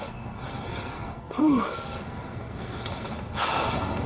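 A man breathing hard and sighing, winded after a long walk: a short voiced sigh falling in pitch about one and a half seconds in, and a louder breathy exhale near the end.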